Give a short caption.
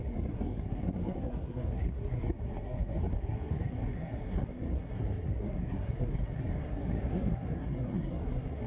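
Motorcycle riding at a steady cruise: heavy wind rush on the microphone over the running of a Yamaha DragStar Classic's V-twin engine.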